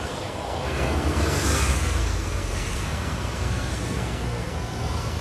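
City street traffic: a steady low rumble, with a car passing close, swelling to its loudest about two seconds in and then fading.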